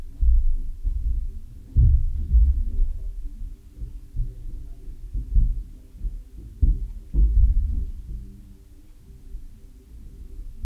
Unnamed Road, Malton, UK - Ill hold it ... you hit it ...
I'll hold it ... you hit it ... roofers retiling a house ... lavalier mics clipped to sandwich box in stairwell ...
18 September 2018, 12:00